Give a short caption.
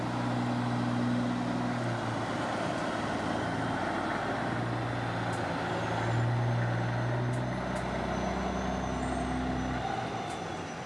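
Peterbilt semi tractor's diesel engine pulling a loaded lowboy trailer past, a loud low drone whose pitch shifts as it accelerates.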